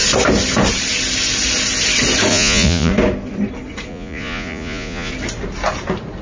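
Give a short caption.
Kitchen tap running into a stainless steel sink as a plastic cutting board is washed, with a few knocks and clatters of the board and dishes.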